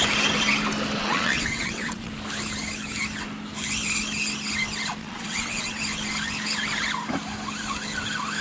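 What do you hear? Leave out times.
An engine running with a steady hum.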